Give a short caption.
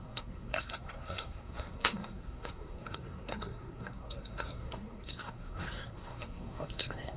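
People chewing rice and pork, with irregular small clicks and crunches.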